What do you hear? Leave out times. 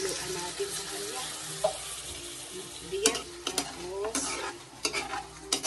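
Boiled chicken pieces and onion sizzling in a wok over a gas burner, stirred with a spatula that clicks and scrapes against the pan again and again.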